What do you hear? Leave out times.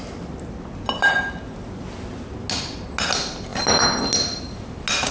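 Steel tongs clinking against a freshly cast brass ingot: about a dozen irregular sharp metallic clinks with short high ringing.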